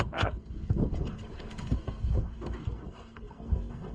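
Wind rumbling on the microphone aboard a small boat, under a steady low hum. A short laugh or exclamation comes near the start, and a few light knocks follow.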